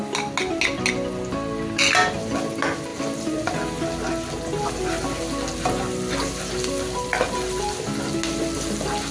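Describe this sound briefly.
Minced garlic and sliced onion sizzling in hot oil in a nonstick wok, stirred with a metal spatula that scrapes and knocks against the pan. The knocks come at irregular intervals.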